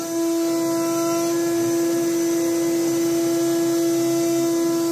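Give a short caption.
Table-mounted router running with a steady high whine while a bearing-guided edge bit profiles the edges of fibreboard pieces fed past it.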